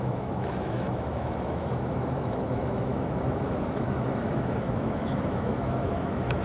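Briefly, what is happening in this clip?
Twin-engine jet airliner on final approach with its gear down, heard as a steady distant rumble of engine noise that grows slightly louder as it nears.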